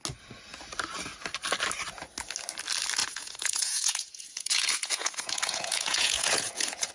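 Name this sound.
card pack wrapper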